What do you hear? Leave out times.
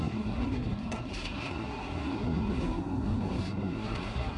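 Air rushing over the canopy and airframe of a Swift S-1 aerobatic glider during aerobatic manoeuvres, rising and falling with airspeed.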